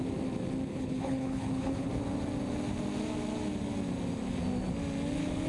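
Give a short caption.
Custom F330 quadcopter's electric motors and propellers whining steadily in fast flight, the pitch wavering with throttle, heard through the onboard camera with wind noise.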